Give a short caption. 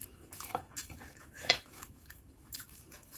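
Close-miked chewing and mouth sounds of someone eating rice and mutton curry by hand, with many irregular sharp clicks and occasional crunches.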